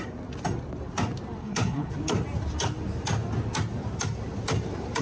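Footsteps climbing open metal stairs with wooden treads, a sharp step about twice a second.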